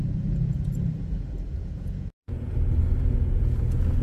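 Off-road vehicle engine running at low speed with a low, steady rumble. It drops out for a moment a little past halfway and comes back louder.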